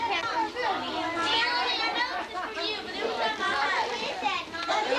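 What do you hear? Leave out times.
Many people talking at once, children's voices among the adults, in a steady crowded-room chatter with no single voice standing out.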